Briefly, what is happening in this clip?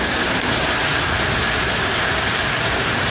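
Heavy rain pouring down in a steady, dense hiss.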